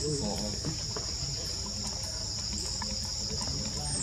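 Steady, high-pitched insect chorus droning without a break, with a brief swell near the end.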